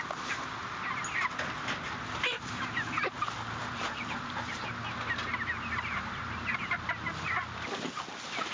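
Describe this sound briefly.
A flock of young Barred Rock chickens clucking and calling, many short overlapping calls throughout.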